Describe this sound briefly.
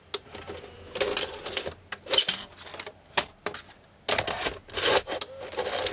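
Sharp VC381 VCR having a cassette ejected and another loaded.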